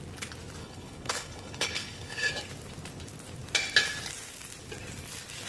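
A piece of fish sizzling as it fries in a stainless steel wok, with metal tongs clinking against the pan several times as the fish is moved.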